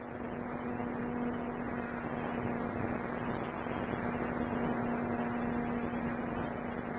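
Electric motor and propeller of an FPV model aircraft running at a steady pitch, heard as a constant hum over a hiss.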